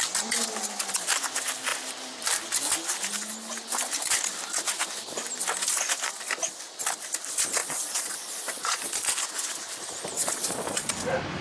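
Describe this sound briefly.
Steel spade digging into stony garden soil and tipping it into a wheelbarrow.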